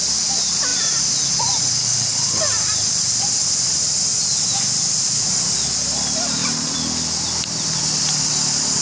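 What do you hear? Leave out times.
Steady high-pitched drone of insects.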